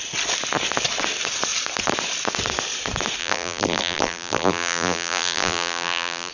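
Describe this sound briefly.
Footsteps along a dirt trail through tall grass, with grass blades brushing and crackling against legs and the handheld phone.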